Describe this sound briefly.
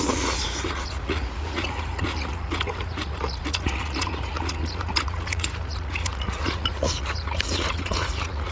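People eating braised kimchi: chewing and mouth-smacking sounds with many small, irregular clicks, over a steady low hum.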